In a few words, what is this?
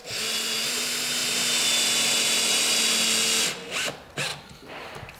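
drill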